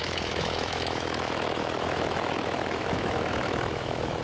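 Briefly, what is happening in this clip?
Piston engine of a light propeller aircraft running steadily, a continuous low drone under a broad rushing noise.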